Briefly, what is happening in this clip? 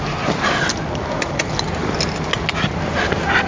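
A Staffordshire bull terrier on a lead nosing along a leaf-littered woodland path, with small dog noises.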